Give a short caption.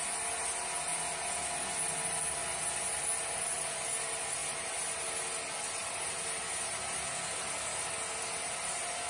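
Multi-blade sawmill saw running steadily as it saws lengthwise through a large squared timber: a continuous machine whine over dense cutting noise, even throughout.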